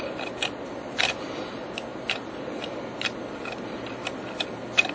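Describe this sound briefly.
Scattered light clicks and taps from handling an Olympus 35ECR rangefinder camera's metal body as its battery cover is closed over the button cells, a dozen or so small irregular clicks.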